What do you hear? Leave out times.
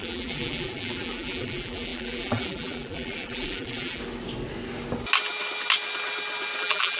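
A sponge pad rubbing finish over the face of an end-grain wooden cutting board: faint scrubbing strokes over a low hum.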